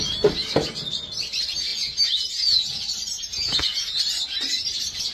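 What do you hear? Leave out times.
Caged European goldfinches chirping and twittering without a break, several birds at once.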